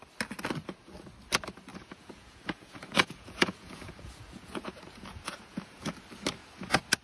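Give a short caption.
A metal hand tool tapping repeatedly on a BMW's ABS hydraulic unit.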